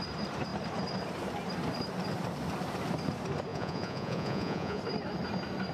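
Ride-on miniature railway train running along the track, its passenger cars rumbling and clattering steadily on the rails. A thin high whine comes and goes over it.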